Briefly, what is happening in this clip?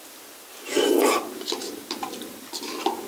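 A person eating noodles with the mouth close to the microphone.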